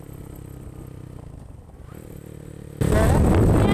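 Motorcycle engine running steadily while riding. About three seconds in, a much louder voice cuts in suddenly.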